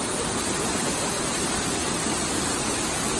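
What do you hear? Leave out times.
Waterfall pouring over rock: a steady, unbroken rush of falling water.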